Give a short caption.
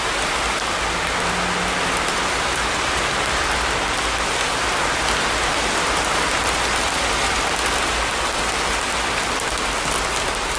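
Steady, even rainfall, with scattered ticks of single drops over a low, constant rumble.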